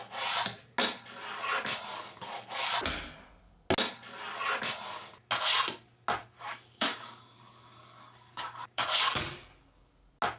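A fingerboard rolling on a desktop, its wheels making a rolling noise between a string of sharp clacks as the deck pops and lands.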